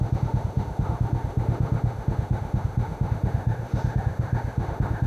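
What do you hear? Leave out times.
Suzuki Smash's single-cylinder four-stroke engine idling steadily through an aftermarket Exos R5i exhaust, a low, even exhaust putter; the owner calls it a silent pipe.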